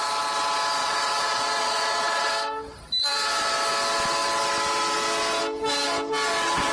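Diesel locomotive's multi-tone air horn sounding a loud, long chord. It breaks off briefly about two and a half seconds in and twice more near the end.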